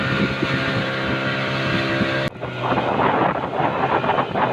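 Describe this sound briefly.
A small fishing boat's engine running steadily under way, with wind and water noise.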